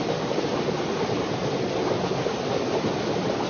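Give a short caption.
Rushing stream water: a steady wash of noise.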